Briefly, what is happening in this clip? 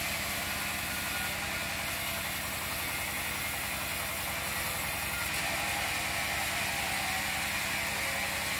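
Diesel engine driving a log band sawmill, running steadily at a constant speed.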